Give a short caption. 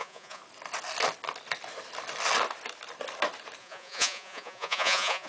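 Plastic model-kit parts and packaging being handled and rummaged through: irregular crinkling and crackling with scattered sharp clicks.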